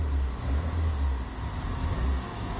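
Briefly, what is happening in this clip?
Modified Volkswagen Gol's engine making a full-throttle run on a chassis dynamometer: it holds low revs.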